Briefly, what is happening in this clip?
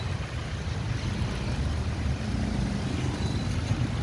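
Motorbike ride through busy street traffic.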